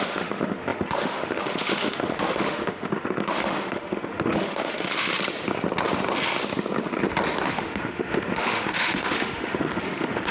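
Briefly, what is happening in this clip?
Many fireworks going off at once: a dense, unbroken barrage of bangs and crackles overlapping one another, each bang trailing off in an echo.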